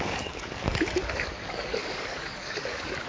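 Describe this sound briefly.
Water sloshing and splashing irregularly around legs wading through a shallow river, over the steady rush of the flowing current.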